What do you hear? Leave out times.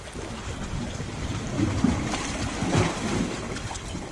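Small sea waves washing in over shallow water among rocks, with wind buffeting the microphone.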